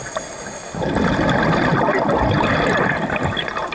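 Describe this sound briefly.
Scuba diver breathing through a regulator underwater.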